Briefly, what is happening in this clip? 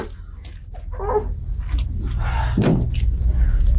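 Brief voice sounds, short exclamations and mutterings, over a steady low hum.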